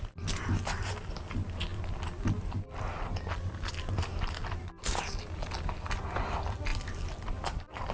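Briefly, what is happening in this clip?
Close-miked biting, crunching and chewing of spicy fried chicken lollipops, with crackly mouth sounds and a low steady hum underneath.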